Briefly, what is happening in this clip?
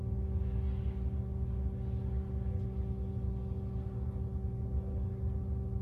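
A steady mechanical hum of several constant tones over a low rumble, like a room appliance running, with faint rustling now and then.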